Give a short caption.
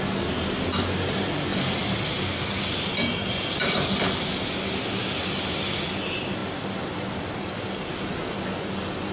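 Oil sizzling steadily around small maida-dough zeera papri deep-frying in a steel karahi.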